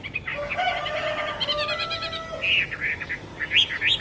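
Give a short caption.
Chinese hwamei singing.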